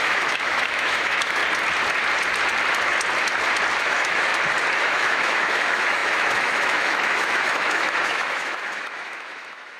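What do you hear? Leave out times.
An audience applauding steadily.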